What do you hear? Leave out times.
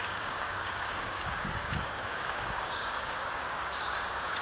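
Insects trilling steadily in a continuous high-pitched chorus.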